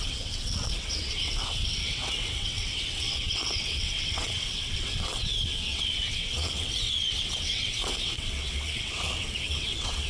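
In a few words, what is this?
cow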